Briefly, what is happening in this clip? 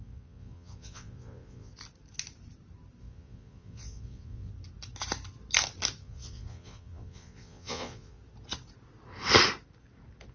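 Hands handling an Apple Watch Ultra's packaging.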